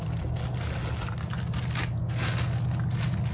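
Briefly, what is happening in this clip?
Cardboard and plastic packaging rustling and crinkling in irregular bursts as a part in a clear plastic bag is lifted out of a box, over a steady low hum.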